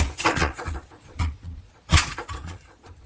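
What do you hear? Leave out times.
Hands handling plastic push-in tube fittings on an inline water filter: scattered sharp clicks and light knocks.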